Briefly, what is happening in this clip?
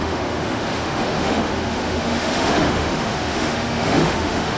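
Churning, splashing water from a boat's hull and wake in choppy current, with wind on the microphone. Under it runs the steady low drone of the Sea Fox's Yamaha 150 outboard.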